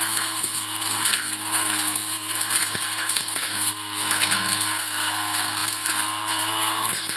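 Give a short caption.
Backpack brush cutter's small petrol engine running steadily at cutting speed, with the blade cutting through light grass and weeds.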